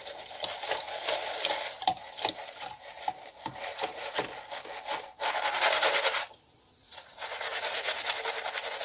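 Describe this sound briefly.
Paydirt gravel and water rubbing and sloshing in a plastic gold pan being shaken fast.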